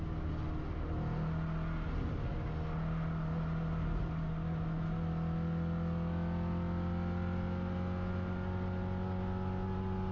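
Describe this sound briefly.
TVR Vixen race car's engine at full throttle, heard from inside the cockpit.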